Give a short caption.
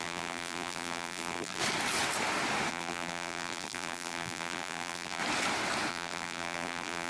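A stick digging and scraping into dry soil and leaf litter at the foot of a tree, with a few sharp knocks, over a steady outdoor hiss.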